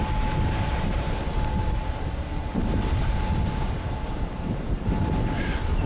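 Wind rumbling on the microphone outdoors, with a steady hum over it.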